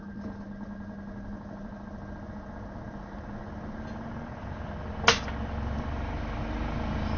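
Small top-loading clothes spin dryer running, its motor humming steadily as the drum spins, with one sharp click about five seconds in.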